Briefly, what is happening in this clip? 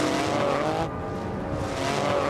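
Nitromethane-fuelled RC monster truck engine running at a high-pitched whine, its revs rising and falling as it drives.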